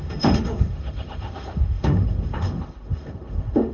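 A farm animal bleating a few times in short wavering calls, with a single sharp knock about half a second in.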